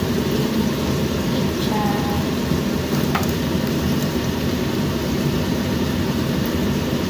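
Steady low noise of chicken simmering in a frying pan on a gas stove, with a single light click about three and a half seconds in.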